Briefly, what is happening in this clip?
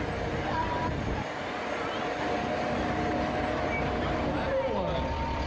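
Large diesel trucks rolling slowly past in a parade, their engines a steady low rumble.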